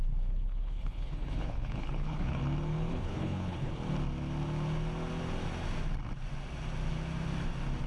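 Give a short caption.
Harley-Davidson Street Glide's V-twin engine running at road speed, with a steady rush of wind over the windshield.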